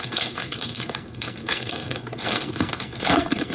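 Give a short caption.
Foil wrapper of a 2020 Panini Prizm hobby card pack being torn open and crinkled by hand.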